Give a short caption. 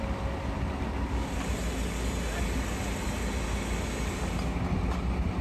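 Heavy engines running steadily, a continuous low rumble with a faint drone over it.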